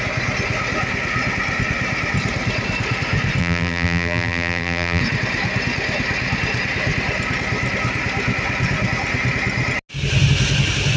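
A 1948 John Deere B's two-cylinder engine runs steadily, driving a belt-driven buzz saw whose blade spins freely without cutting. Over the engine's even low pulsing sits a steady high hum. The sound drops out briefly near the end.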